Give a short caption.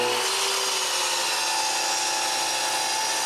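A thickness planer running with a steady hum.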